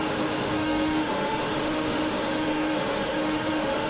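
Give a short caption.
Steady engine-driven drone of a Carbon Robotics G2 laser weeder at work, with several steady held tones.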